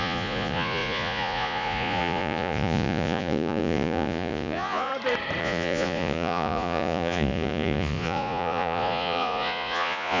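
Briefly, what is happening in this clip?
Basketball dribbled on a gym floor during a game, under near-constant shouting voices of players and spectators.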